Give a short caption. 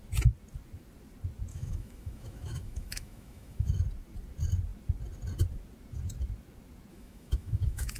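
Drawing by hand on paper: short scratching strokes of the drawing tip across the page, irregular low bumps from the hand moving over the sheet, and a few sharp clicks.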